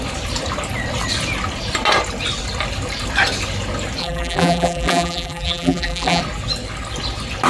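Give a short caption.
A knife working on fish flesh against a cutting board, with scattered clicks and clatter.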